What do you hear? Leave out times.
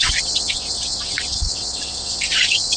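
Small waves lapping and gurgling against the plastic hull of a sit-on-top kayak, in many short, quick plinks and splashes with a few soft low knocks, over a steady high chorus of cicadas.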